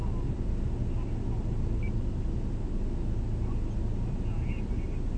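Steady low rumble of a Mercedes-Benz taxi idling while stationary in traffic, heard from inside the cabin, with faint snatches of a radio voice a couple of times.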